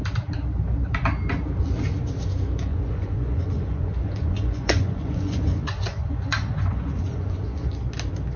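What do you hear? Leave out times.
Scattered small clicks, taps and brief light scrapes of hand tools against a smartphone's parts during a battery repair, over a steady low hum.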